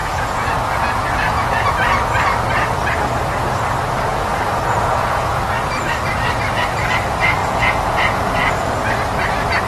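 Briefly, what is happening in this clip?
A flock of wild turkeys calling.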